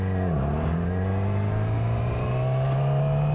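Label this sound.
motorcycle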